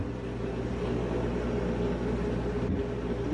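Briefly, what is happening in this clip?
A steady machine-like hum in the background.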